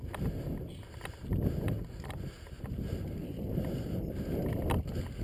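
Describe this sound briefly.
Wind buffeting an action camera's microphone in surging gusts, with a few sharp clicks and knocks scattered through it.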